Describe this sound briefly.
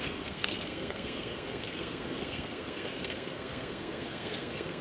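Outdoor ambience: birds chirping faintly in short repeated calls over a steady low background rush, with a few sharp clicks or snaps.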